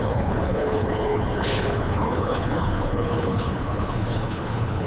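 Running sound inside a JR West 223 series 2000-subseries EMU. The Mitsubishi IGBT inverter and traction motor tones fall slowly in pitch as the train slows, over a steady rumble of wheels on the track. There is a short hiss about one and a half seconds in.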